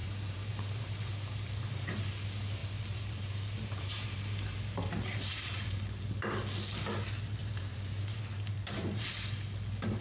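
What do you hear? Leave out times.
A metal ladle stirring fish pieces into a pot of simmering curry: a steady hiss with scattered clinks and scrapes of the ladle against the pot.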